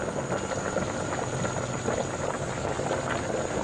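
A large pot of nihari, a spiced meat-and-bone curry, boiling hard. The broth gives a dense, steady bubbling and popping.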